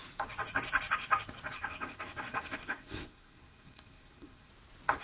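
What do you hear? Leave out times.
A coin scratching the latex coating off a scratch-off lottery ticket, faint quick rhythmic strokes. It comes in two spells.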